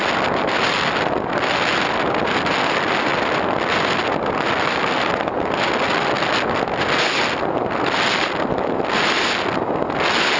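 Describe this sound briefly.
Steady, loud rush of airflow over the GoPro's microphone on an X8 FPV model plane in flight, with no clear motor tone standing out.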